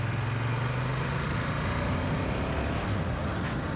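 Loud motorcycle engine running, with a steady low hum for the first second and a half, then a rough, noisy rush.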